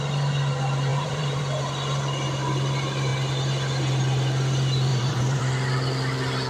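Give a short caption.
Heavy diesel cargo truck engine running under load at steady revs as the truck passes slowly, with road and tyre noise.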